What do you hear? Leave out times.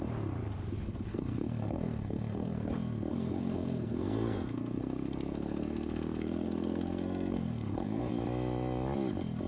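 Small single-cylinder four-stroke pit bike engine revving under the rider, its pitch rising and falling over and over as the throttle opens and closes and the gears change, with a steady rush of wind on the helmet-mounted microphone.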